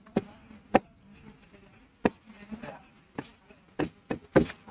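A pen tapping and scraping on an interactive whiteboard screen while words are handwritten: a string of short, irregular taps.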